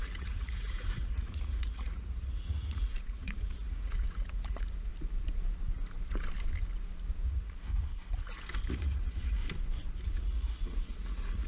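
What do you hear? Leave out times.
Water splashing and sloshing against a sit-on-top kayak's side as a hooked smoothhound shark is brought to the surface and lifted aboard. A low, uneven rumble runs underneath.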